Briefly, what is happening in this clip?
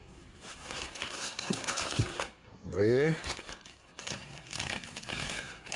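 Crinkly plastic packaging being rustled and crumpled by hand as it is pulled out of a cardboard box and handled. It comes in stretches.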